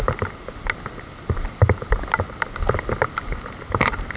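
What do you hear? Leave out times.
Walking a wet forest trail in rain: irregular clicks, knocks and drips from footsteps, brushed undergrowth and raindrops, over a faint steady hiss.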